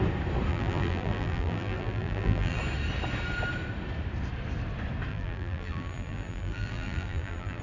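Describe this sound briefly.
Freight train of covered hopper cars rolling past and away on jointed track, its wheel and rail rumble fading steadily as the last cars leave.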